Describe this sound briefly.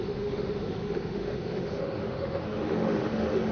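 Bench drill press running a felt polishing bob, with a steel axe head pressed against it to buff the metal: a steady motor hum under the rasp of the steel on the compound-loaded felt.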